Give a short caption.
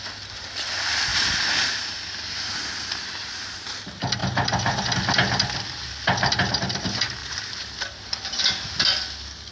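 Clear plastic sheeting crackling and rustling as it is pulled and handled against a truck's side panels.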